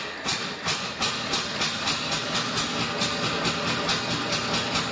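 Landini Testa Calda tractor's single-cylinder two-stroke hot-bulb engine firing with sharp exhaust beats that quicken from about two to about four a second as it picks up speed just after starting. The hot bulb is still being heated by a propane burner.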